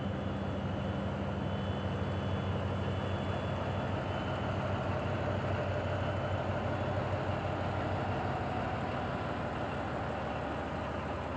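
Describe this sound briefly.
DF200-7000 diesel-electric locomotive idling at a standstill: a steady low engine hum.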